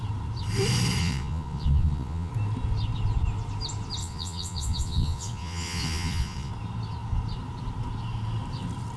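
Hen wood duck hissing twice on her nest, two breathy hisses about five seconds apart, each under a second long: a defensive threat at the intruder in the nest box.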